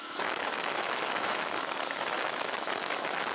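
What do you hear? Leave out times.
Honda XR dirt bike's single-cylinder four-stroke engine running as the bike is ridden through shallow surf along the shoreline.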